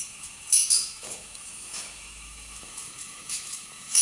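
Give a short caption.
Footsteps and a beagle's claws on a tiled floor.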